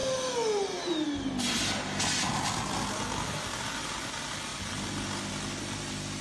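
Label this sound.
steam cleaner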